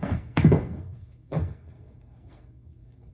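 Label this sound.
footsteps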